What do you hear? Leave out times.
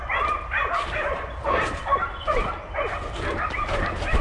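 A pack of hunting dogs barking without pause.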